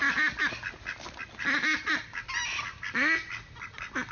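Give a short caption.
Domestic ducks quacking: a string of short, loud, raspy quacks, several in a row.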